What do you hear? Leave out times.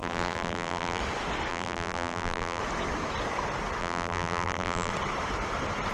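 Steady rush of river current flowing around an angler wading in the water.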